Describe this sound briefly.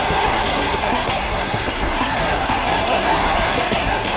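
Passenger coaches of a long-distance train passing at speed close by: a steady rolling rumble with the clatter of wheels on the rails.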